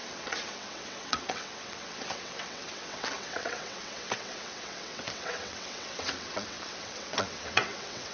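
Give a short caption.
Balls of hotteok dough sizzling faintly and steadily on a hot oiled griddle. Many short, sharp clicks and knocks are scattered through it.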